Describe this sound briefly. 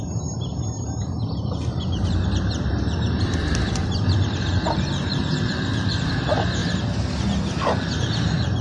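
Chickens clucking now and then in short single notes, over small birds chirping steadily in the background, with a low rumble throughout.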